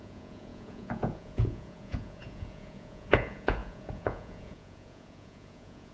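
Glass cookie jar being handled and its glass lid set back on: scattered light knocks, then four sharper glass clinks in quick succession past the middle as the lid seats.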